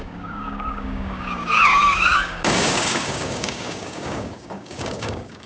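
Car engines running as tires screech for about two seconds, then a sudden car crash with breaking glass about two and a half seconds in, the debris noise fading away.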